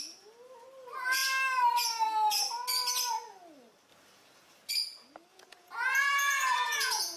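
Domestic cats yowling at each other in a standoff: long, drawn-out caterwauls that rise and fall in pitch, with the loudest about half a second in and again about five and a half seconds in, and a short sharp sound in the lull between them.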